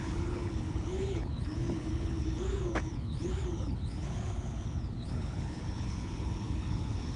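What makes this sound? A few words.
drone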